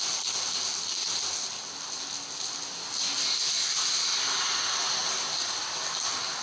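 Heavy rain hissing steadily on a flooded road, with a car's tyres swishing through the standing water, louder for about a second some three and a half seconds in.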